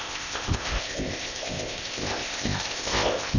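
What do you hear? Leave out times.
Sliced mushrooms frying in a pan, a faint steady sizzle.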